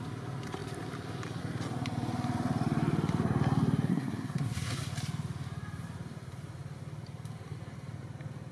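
A motor vehicle passing: a low engine hum swells to a peak about three and a half seconds in, then fades away.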